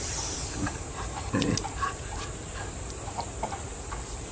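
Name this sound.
animal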